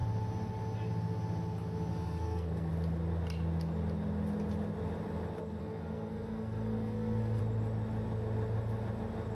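Fishing trawler's diesel engine running with a steady low drone, its pitch shifting slightly about a quarter of the way in.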